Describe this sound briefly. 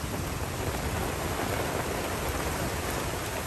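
Steady rain falling on forest leaves and a dirt track during a thunderstorm.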